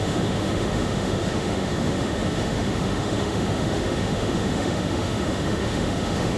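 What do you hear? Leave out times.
Steady hum of a rolled-ice-cream cold-plate machine's refrigeration.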